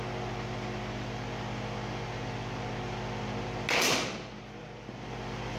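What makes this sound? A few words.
baseball bat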